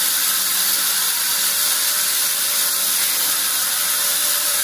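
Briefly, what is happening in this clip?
Band sawmill running steadily, its blade sawing through a large mahogany log: a continuous hiss with a faint high whine.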